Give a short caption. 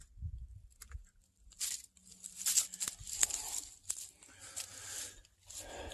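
Footsteps through dry fallen leaves: irregular crunching and rustling of dead leaf litter.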